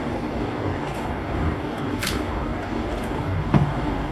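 Eating sounds of rice and curry eaten by hand: soft squishing of food and a few brief sharp clicks and smacks, the sharpest about two seconds in, over a steady background hiss.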